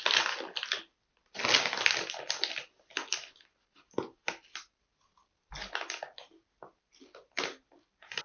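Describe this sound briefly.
Plastic snack bag crinkling and rustling as a hand rummages inside it for chocolate-coated popcorn, in three or so spells with small clicks between.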